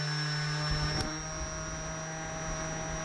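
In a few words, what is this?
model aircraft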